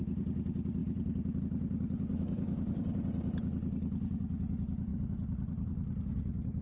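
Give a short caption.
Off-road vehicle engine idling steadily close by, with a fast, even pulse.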